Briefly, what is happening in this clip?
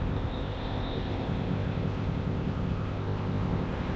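Steady street-traffic noise from motorbikes and cars, mixed with a low wind rumble on a bike-mounted action camera while riding.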